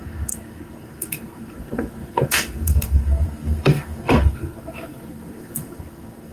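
Scattered clicks from a computer mouse and keyboard, about eight of them at uneven intervals, heard over a video-call microphone with a faint low rumble between some of them.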